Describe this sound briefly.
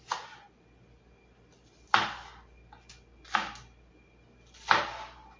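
Kitchen knife cutting through spring onions onto a plastic cutting board: a series of sharp single knocks at uneven intervals, about nine in all.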